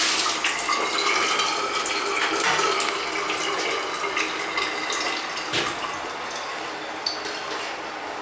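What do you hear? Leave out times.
Water in a tiled shower.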